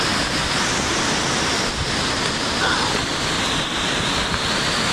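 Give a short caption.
Waterfall rushing close by.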